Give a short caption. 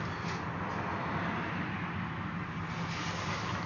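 Steady low hum and hiss of outdoor ambience.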